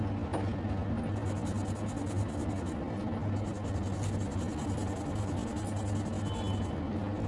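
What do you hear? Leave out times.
Felt-tip sketch pen tapping and stroking short dots onto paper in an irregular run of faint ticks, over a steady low hum.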